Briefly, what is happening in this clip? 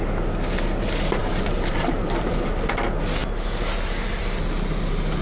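Steady low hum inside a semi-truck cab, the parked truck's engine idling, with a few sharp clicks and knocks as things are handled in the cab.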